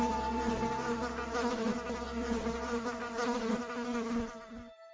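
Honeybees buzzing in flight, several at once, a dense humming drone that stops near the end.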